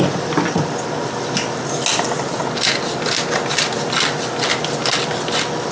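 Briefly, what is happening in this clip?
Salt and pepper being put onto raw chicken wings: a run of irregular short ticks and taps from the seasoning containers.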